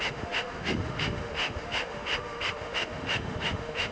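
Bellows of a beekeeper's bee smoker being pumped, puffing air in a steady rhythm of about three puffs a second to fan the freshly lit fuel into smoke.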